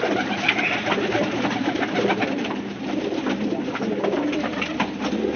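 Several domestic fancy pigeons cooing continuously, their calls overlapping.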